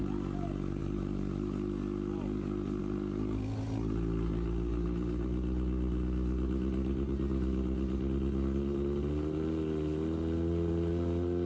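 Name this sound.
motorcycle exhaust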